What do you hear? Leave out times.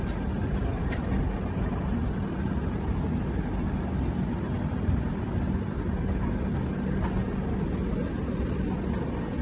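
Moving express passenger train heard from its open coach door.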